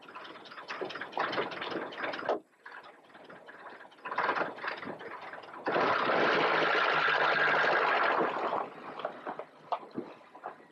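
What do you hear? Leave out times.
A car drives in over dirt ground.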